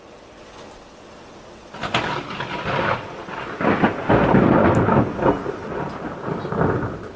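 A roll of thunder. It breaks suddenly about two seconds in, is loudest in the middle, and rumbles away over the following few seconds.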